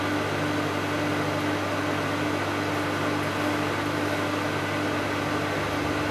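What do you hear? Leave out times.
Microwave oven running as it heats a dish of custard pudding: a steady, unchanging hum with a constant tone over an even hiss.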